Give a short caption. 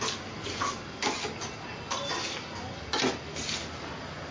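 Steel spoon clinking and scraping on a steel plate as rice is scooped up, in irregular strokes.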